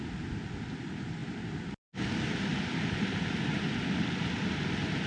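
Creek water rushing over rocks and a small rapid in a steady rush, with the creek running high after rain. The sound cuts out for an instant about two seconds in and comes back louder.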